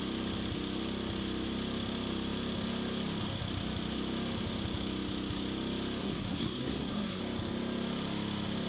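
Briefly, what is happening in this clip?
Small engine of the Thunderstorm generator rig running steadily, driving a generator under load.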